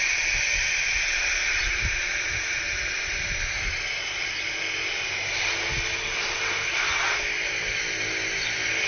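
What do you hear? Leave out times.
Water spraying from a hand-held garden hose nozzle onto leafy plants.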